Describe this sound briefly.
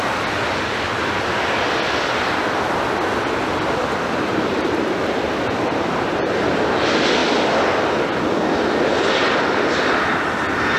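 Boeing 737 jet engines at high power on a takeoff roll: a steady jet roar that grows slowly louder.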